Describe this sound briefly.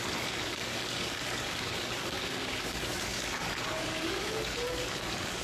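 Melted butter sizzling steadily in a small nonstick frying pan as it is stirred, a continuous fine crackle.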